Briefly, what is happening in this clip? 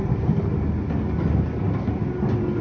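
A steady low mechanical rumble of running machinery.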